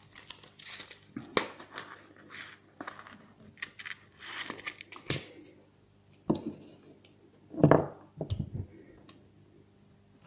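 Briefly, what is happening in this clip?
Close hand-handling of small fishing tackle while tying on a hook.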